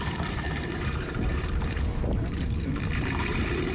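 Live bait tank water splashing and streaming off a long-handled dip net as it is scooped and lifted out of the tank, over the steady low drone of the fishing boat's engine.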